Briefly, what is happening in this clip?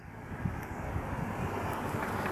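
A vehicle passing by.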